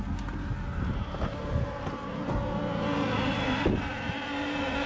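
Dodge Nitro's V6 engine running steadily on engine oil fed in place of gasoline, with one sharp knock about four seconds in.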